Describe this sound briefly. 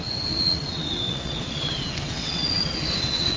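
Outdoor ambience: birds calling with short, repeated falling whistles over a steady high insect whine and a low background rumble.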